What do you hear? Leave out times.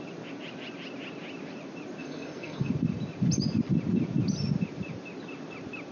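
Steady rushing of river water, with a quick run of high chirps on one pitch going on throughout and a few sharp high ticks.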